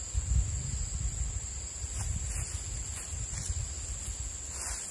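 A steady high-pitched insect drone, unbroken, over a low rumble on the microphone, with a few faint ticks in the second half.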